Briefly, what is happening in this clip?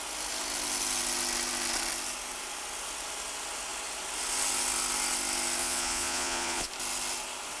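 Table-mounted electric jigsaw running and cutting a small wooden strip to a rough lure-body outline. Its sound swells as the blade bites into the wood and eases between cuts.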